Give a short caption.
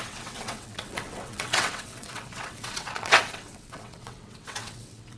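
Sheets of paper rustling and crinkling as they are handled and shuffled on a wooden desk: a string of short, crisp rustles.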